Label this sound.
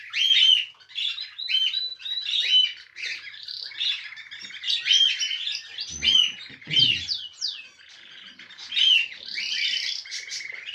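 cockatiel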